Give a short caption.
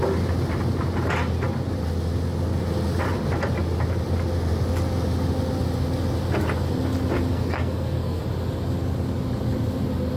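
Hyundai crawler excavator's diesel engine running steadily, with a dozen or so sharp knocks scattered through it.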